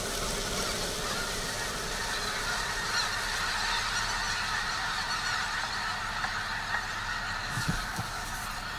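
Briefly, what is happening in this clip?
A large flock of snow geese calling all at once: a steady din of overlapping honks as the flock lifts off and circles.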